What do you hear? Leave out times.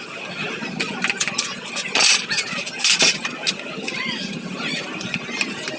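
Scattered knocks and clicks of hand work on a wooden stud wall frame.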